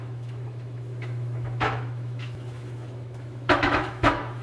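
Glass-topped, metal-framed coffee-pod storage drawers knocking and clattering as they are set down and pushed into place on a stone countertop. There is a light knock about two seconds in, then a cluster of louder knocks near the end.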